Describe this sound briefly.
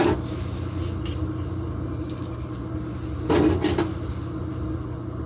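Hard plastic clicks and clatters from a small cordless handheld vacuum cleaner being handled, in four short bursts over a faint steady hum. Its motor is not running.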